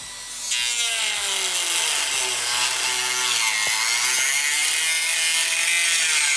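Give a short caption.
Power tool cutting through a widebody fender panel, its motor pitch sagging and rising as it bites into the material.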